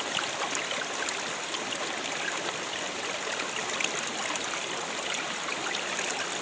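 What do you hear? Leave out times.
Creek water running steadily over rocks, an even, unbroken rushing.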